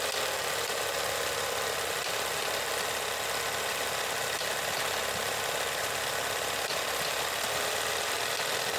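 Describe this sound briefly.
Film projector running.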